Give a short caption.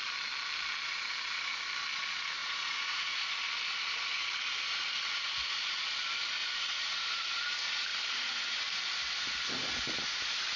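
Model railway trains running on the layout: a steady hiss of wheels on the track with a faint wavering motor whine.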